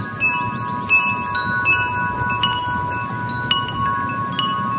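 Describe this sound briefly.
Wind chimes ringing on and off, several tones sounding together and each slowly dying away after it is struck.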